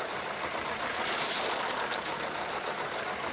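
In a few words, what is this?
toy train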